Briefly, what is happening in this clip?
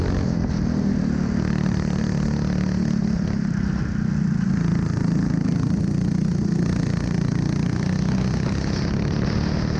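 Honda four-stroke kart engine heard onboard at racing speed. Its pitch rises as it accelerates along the straights and drops several times as the driver lifts off for corners.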